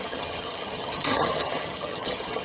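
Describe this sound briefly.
Metal ladle knocking against a pot while broth is ladled out.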